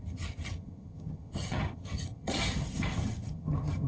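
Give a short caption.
Kitchen counter work: irregular knocks, clatter and short scrapes of utensils and food being handled.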